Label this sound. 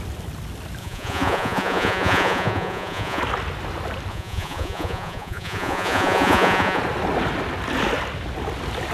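sea waves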